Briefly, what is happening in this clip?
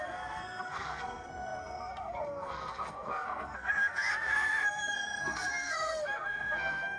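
A flock of chickens clucking and crowing, many overlapping calls at once.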